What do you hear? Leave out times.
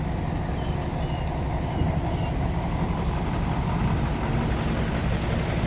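Heavy diesel engine running steadily, with a low hum.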